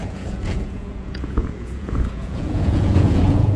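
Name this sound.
camera handling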